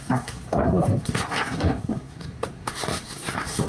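A picture book being opened and handled close to the microphone: paper and cover rustling with a string of short irregular knocks and brushes, loudest about half a second in.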